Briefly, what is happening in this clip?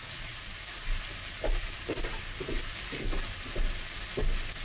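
Pancake batter sizzling in hot fat in a frying pan.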